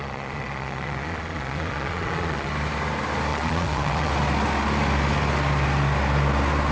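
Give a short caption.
GAZ-66 army truck's V8 engine labouring steadily as it drives through deep mud, growing louder as it comes closer.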